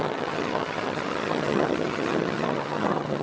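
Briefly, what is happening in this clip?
Kubota diesel tractor running steadily under load as it tills a flooded rice paddy, its rear rotary tiller churning through wet mud.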